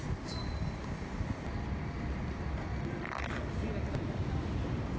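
Outdoor city street ambience: a steady low rumble of urban background noise, with a short snatch of a voice about three and a half seconds in.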